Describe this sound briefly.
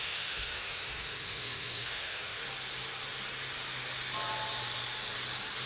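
Angle grinder running steadily with a non-woven abrasive (scotch-type) pad, polishing welds on stainless steel. It gives a high whine over a steady hum, with small shifts in pitch a few times.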